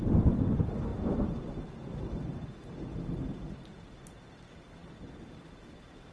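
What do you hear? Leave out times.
Thunderstorm.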